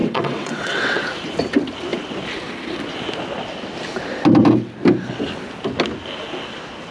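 Knocks and clunks of fishing gear being handled against the hull and floor of a small aluminium boat, the loudest cluster a little past halfway, over a steady hiss.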